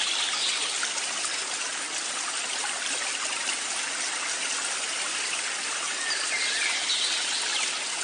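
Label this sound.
running water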